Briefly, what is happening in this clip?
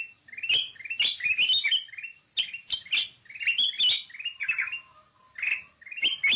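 Several kutilang emas (ruby-throated bulbuls) calling over one another without pause, noisy runs of short, quick chirping notes with sharp clicks mixed in. This is a lure recording of the kind played to draw wild bulbuls down.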